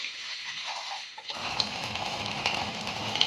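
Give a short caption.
Water running from a tap into a bathtub, with water scooped up in a plastic dipper and poured over the head to rinse the hair.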